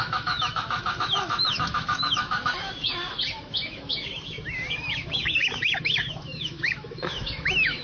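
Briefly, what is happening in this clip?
Young poultry peeping in many short chirps, with chickens clucking.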